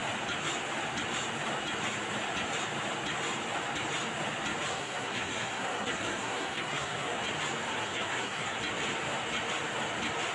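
Heidelberg GTO two-colour sheet-fed offset press running steadily, with a regular mechanical clack repeating somewhat faster than once a second.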